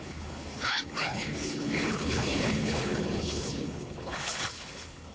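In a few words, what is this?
water splashing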